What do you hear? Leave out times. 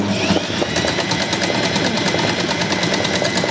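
Usha Janome Excella electric sewing machine running fast, stitching cloth held in an embroidery hoop.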